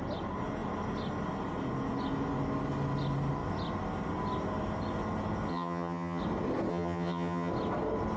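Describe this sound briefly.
Heavy diesel machinery running steadily.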